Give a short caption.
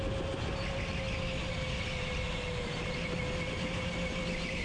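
Electric go-kart drive motor whining at speed.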